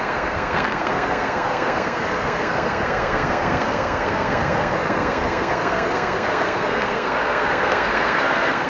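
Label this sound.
stream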